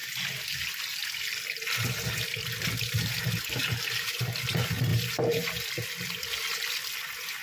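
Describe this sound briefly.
Kitchen tap running onto white radishes in a plastic colander while a hand rubs and turns them, washing off the soil, with low knocks of the radishes being handled.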